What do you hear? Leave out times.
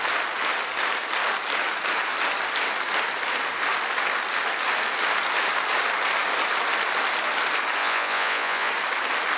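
A large concert-hall audience applauding steadily, a dense, even clapping that does not let up.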